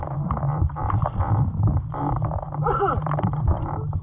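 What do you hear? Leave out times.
Pool water sloshing and slapping against a waterproof action camera at the surface, with irregular splashes and sharp clicks as a person wades through the water, over a steady low hum.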